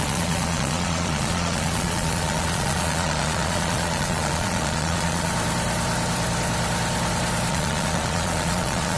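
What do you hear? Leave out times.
Tatra 815 8×8 truck's air-cooled V12 diesel engine idling steadily, just started after a rebuild with new piston rings on all twelve cylinders.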